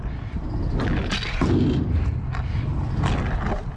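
Stunt scooter rolling on a skatepark ramp: a steady low rumble from the wheels, with knocks as the deck and wheels hit the ramp and one sharp bang near the end.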